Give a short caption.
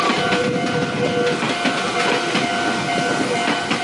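Japanese level-crossing alarm ringing steadily in its repeating two-tone pattern, signalling a train at the crossing.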